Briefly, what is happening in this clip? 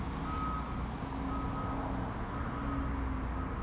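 Steady road traffic noise.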